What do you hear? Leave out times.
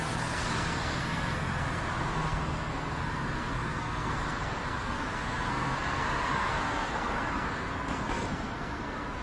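City road traffic: cars passing close by, a steady rumble with a few brief sharp clicks.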